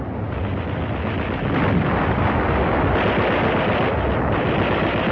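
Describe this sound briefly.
Battle sounds.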